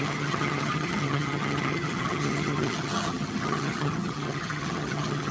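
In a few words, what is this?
catamaran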